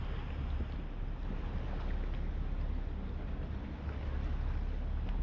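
Harbour ferry underway: a steady low rumble from its engine, with wind buffeting the microphone.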